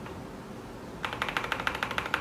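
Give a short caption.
Typing on a KBD75V3 mechanical keyboard fitted with Boba U4T tactile switches, lubed and filmed, with case and plate foam.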